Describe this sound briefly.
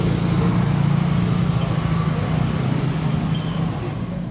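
Street traffic.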